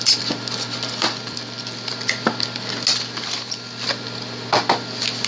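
Card-game starter deck packaging being handled as its contents are taken out: irregular crinkling, rustling and sharp clicks.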